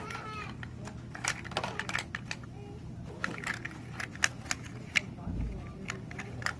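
Irregular clicks and taps of fingers handling the phone close to its microphone, over a steady low hum.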